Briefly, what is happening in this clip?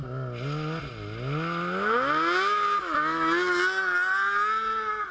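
Sport bike engine revving hard, its pitch rising and falling, while the rear tyre spins in a smoky burnout with a hissing tyre squeal.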